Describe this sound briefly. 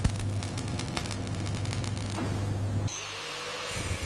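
Arc welding crackling over a steady hum.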